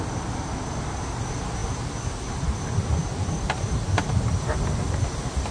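Hard plastic air filter box lid being handled and lined up over a new panel air filter: a few light plastic clicks and knocks, most of them around three and a half to four and a half seconds in, over a low rumble and a steady high-pitched whine.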